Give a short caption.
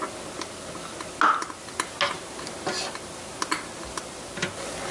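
Wooden spatula stirring soup in a small aluminium pot on a miniature stove, with scattered sharp knocks and clicks of the spatula against the pot.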